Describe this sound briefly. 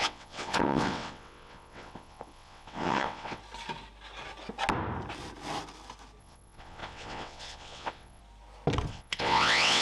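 Knocks and scrapes of wooden boards being handled.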